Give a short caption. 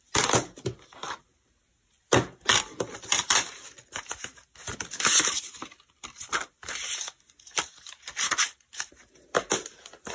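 Plastic DVD cases being handled: irregular clicks and clacks as cases are opened, snapped shut and set down on a wooden desk, with some rustling of paper inserts.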